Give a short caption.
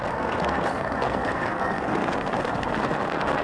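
Trek 4900 mountain bike rolling along a gravel road, heard from a camera on the bike.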